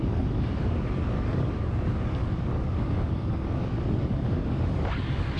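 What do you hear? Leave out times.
Wind buffeting the microphone of a camera on a moving vehicle, a steady rumbling rush.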